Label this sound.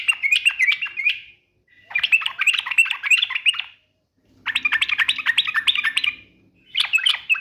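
bulbul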